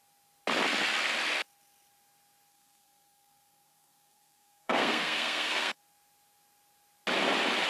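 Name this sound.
aircraft intercom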